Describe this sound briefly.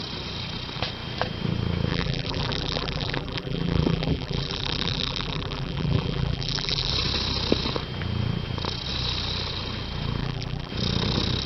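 Tabby cat purring steadily.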